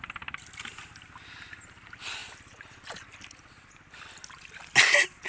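Water lapping and sloshing against the side of a small wooden fishing boat, with a few faint knocks. A brief loud noise comes near the end.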